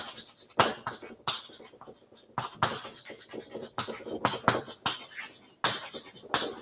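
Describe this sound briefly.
Chalk writing on a chalkboard.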